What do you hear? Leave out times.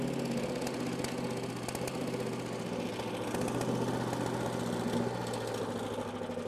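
Gas-engined Harbor Freight chipper shredder running at full speed, grinding split 2x12 lumber into chips.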